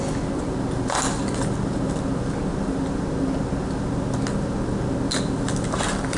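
Small board game pieces being handled and fitted into place: a few sharp clicks and knocks, the loudest about a second in, over a steady low hum.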